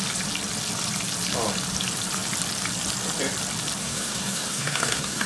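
Battered mushrooms deep-frying in hot oil in a cast-iron skillet: a steady sizzle with scattered crackles and pops.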